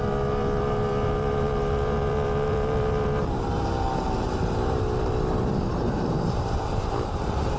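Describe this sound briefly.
Motovox mini bike's 250cc dirt bike engine running hard at speed, holding high, slowly climbing revs.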